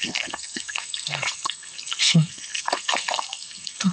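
Muddy ditch water at an eel hole dripping and splashing in small, irregular wet clicks and ticks.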